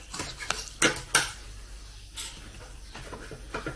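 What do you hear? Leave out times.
Metal spoon and fork clinking and scraping against a plate while scooping rice and eggs.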